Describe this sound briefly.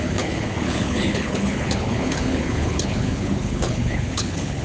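Metal ladle clinking and scraping against a steel wok as squid is stir-fried for seafood fried rice.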